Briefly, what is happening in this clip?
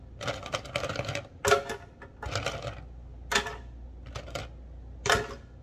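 Ice cubes dropped one at a time into an empty clear plastic blender jar, each landing with a sharp clack against the plastic and the cubes already inside.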